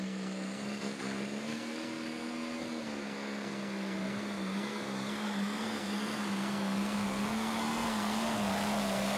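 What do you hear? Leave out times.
Turbocharged diesel engine of a John Deere 4755 limited pro stock pulling tractor running flat out while pulling the sled.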